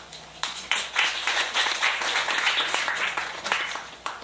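Audience applauding, starting about half a second in and dying away about four seconds in.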